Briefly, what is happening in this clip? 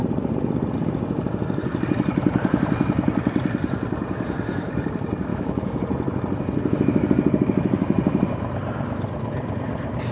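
Motorcycle engines running at low speed.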